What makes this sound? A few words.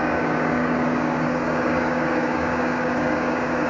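diesel engine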